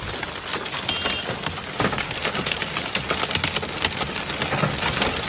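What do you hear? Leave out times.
Hail and heavy rain hitting a car's roof and windshield: a dense stream of sharp ticks over a steady hiss of rain.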